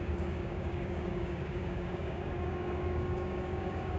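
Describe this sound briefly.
Electric bus traction motor whining in the cabin over a steady low road rumble.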